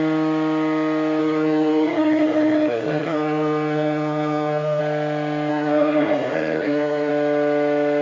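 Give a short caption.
Air raid siren sounding the nightly curfew warning: one long, unbroken wail whose pitch slowly sinks throughout.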